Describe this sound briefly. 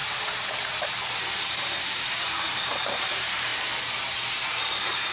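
HO scale model diesel locomotive, the CP Rail 1412, running a lap of the track: a steady whirring hiss from its motor and its wheels on the rails.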